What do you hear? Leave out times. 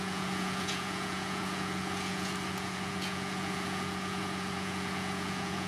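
Heavy diesel road-construction machinery running steadily under load, with a deep, even engine hum.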